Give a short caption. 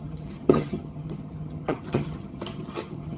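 Hard plastic CGC comic slabs and their packaging being handled while rummaging in a shipping box: a series of sharp knocks and rustles.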